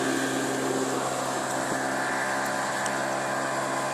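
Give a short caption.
Motorboat engine running at a steady speed, with water rushing past the hull; it slowly grows quieter.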